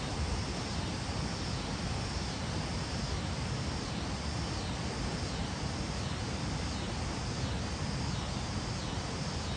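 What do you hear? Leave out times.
River waterfall: water pouring in a steady rush, an even noise with no pauses.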